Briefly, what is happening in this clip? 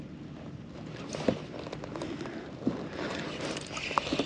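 Spinning reel being cranked while reeling in a hooked fish, with scattered small clicks and knocks from handling the rod and reel.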